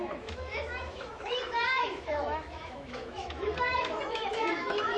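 Kindergarten children chattering and calling out over one another, several high young voices overlapping throughout.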